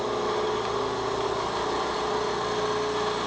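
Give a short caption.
Air-over-hydraulic ram's air-driven pump running steadily, raising the brake leaf to bend 1/8-inch aluminum sheet.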